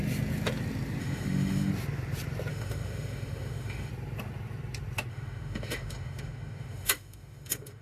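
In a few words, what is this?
wok stirring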